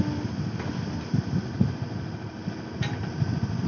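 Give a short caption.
Backhoe loader's diesel engine running with a steady low rumble while the backhoe bucket digs into dry soil.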